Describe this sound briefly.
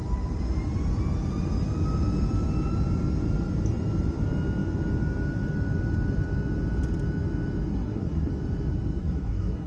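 Rolls-Royce RB211-535E4B turbofans of a Boeing 757-200 heard from inside the cabin, spooling up for takeoff.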